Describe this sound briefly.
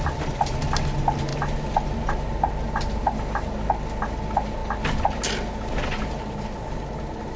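Scania OmniExpress bus heard from the driver's seat while driving.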